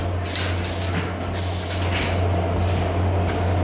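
Aerosol can of Dupli-Color vinyl spray paint hissing as it sprays, its nozzle starting to sputter. A steady low hum runs underneath.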